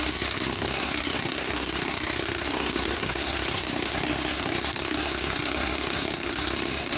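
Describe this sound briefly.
Atlas Copco RH658 handheld pneumatic rock drill hammering a 35 mm bit into rock, a loud continuous rattle over the drone of the Atlas Copco XAS 68 diesel compressor.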